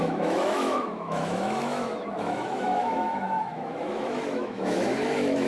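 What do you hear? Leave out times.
Car engine revving hard, its pitch swinging up and down again and again, with tyres screeching and skidding on pavement during a burnout or donuts.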